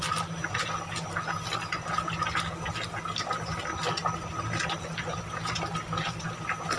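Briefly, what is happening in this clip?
Tomato-based stew simmering and bubbling in a pot while a wooden spatula stirs it.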